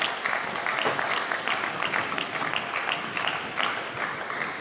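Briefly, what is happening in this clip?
Arena crowd applauding a won point in a table tennis match.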